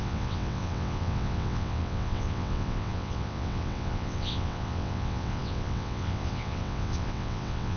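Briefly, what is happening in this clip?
Outdoor ambience: a steady low rumble with faint, scattered bird chirps.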